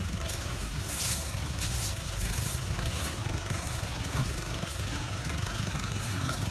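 A vehicle engine idling steadily with a low, even rumble, with a few short clicks between about a half and three seconds in.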